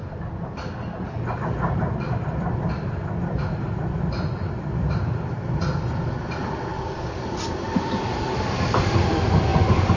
London Borough of Newham, UK - on Pudding Mill Lane train station